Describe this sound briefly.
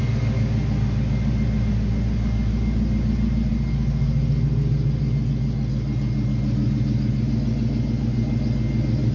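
Car engine idling steadily, with several alternators on its belt, and a faint steady high-pitched tone above the engine's low pulsing.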